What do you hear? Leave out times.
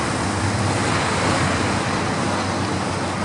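Small waves breaking and washing onto the beach, a steady even surf noise, with a steady low rumble of wind on the microphone.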